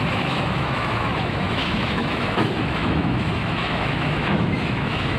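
Heavy diesel vehicle engines rumbling steadily as a tour bus drives up the loading ramp onto a ferry, with a lorry running close by.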